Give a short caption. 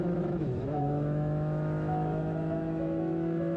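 Race truck engine heard from inside the cockpit, running hard and steady under load.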